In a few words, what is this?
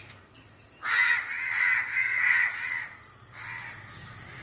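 crow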